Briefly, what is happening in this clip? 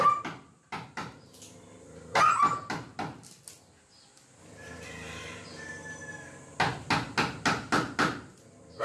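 A dog barking repeatedly, loud, in volleys of several barks with pauses between them.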